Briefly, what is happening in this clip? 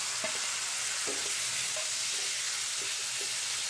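Grated onion sizzling steadily in hot mustard oil in an aluminium kadhai.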